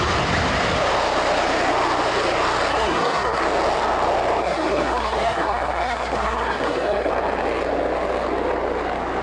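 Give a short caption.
A JASDF F-15 fighter's twin turbofan jet engines running loud and steady as the jet rolls along the runway on the ground.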